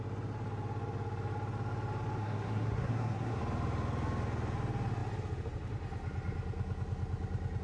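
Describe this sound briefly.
Utility-vehicle engine running steadily.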